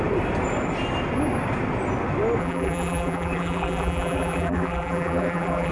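Busy street ambience: a steady wash of traffic noise with the voices of passers-by mixed in. One sharp knock stands out about four and a half seconds in.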